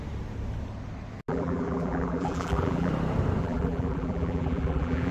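Low road ambience, then after a sudden cut about one and a half seconds in, a TVS Apache motorcycle's single-cylinder engine running at low revs as the bike rolls slowly closer, growing steadily louder.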